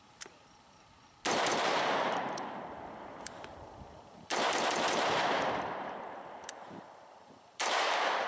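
AR-15 carbine fitted with a Battlecomp 1-inch muzzle brake/compensator firing four quick strings of rapid semi-automatic shots, each string trailing off over a couple of seconds.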